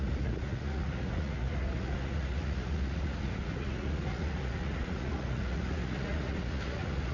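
Steady wind buffeting the microphone on the deck of a moving ferry, over the rush of churning water along the hull and a low rumble.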